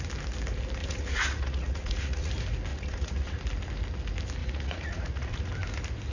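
A crowd of field rats feeding on rice grain: a steady crackle of nibbling and scrabbling over a low hum, with one brief louder sound about a second in.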